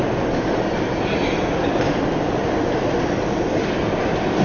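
Train running past with a steady, loud rumble, and a brief louder hiss near the end.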